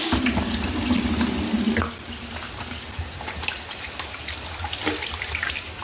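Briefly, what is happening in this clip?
Water running from a tap into a sink, with splashing as someone washes their face.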